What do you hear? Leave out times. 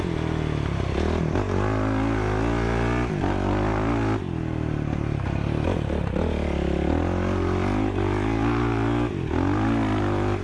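Sport ATV engine being ridden hard: the revs climb and drop again and again.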